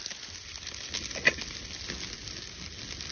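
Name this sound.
campfire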